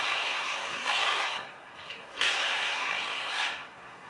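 Power impact wrench driving bolts at a steel beam connection, rattling in three runs of one to two seconds with short pauses between.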